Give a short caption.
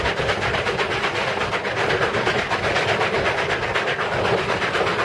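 Grand Canyon Railway's 2-8-2 steam locomotive 4960 heard from the car right behind it: the engine's exhaust chuffing under the running clatter of the wheels on the rails.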